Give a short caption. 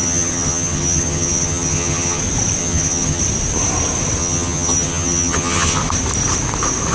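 Night insect chorus: a steady, high, pulsing trill.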